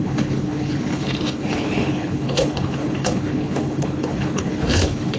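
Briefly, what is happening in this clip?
A handful of faint, sharp metallic clicks and small scrapes as a key-shaped pick is handled and pushed into the keyway of a brass Titan K5 euro cylinder lock, over a low steady hum.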